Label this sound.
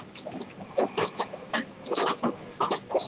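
pocket watch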